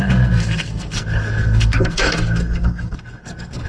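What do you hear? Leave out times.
Metal clicks and scrapes of a screwdriver working at a car's auxiliary belt tensioner, prising at its stuck locking pin, over a steady low rumble.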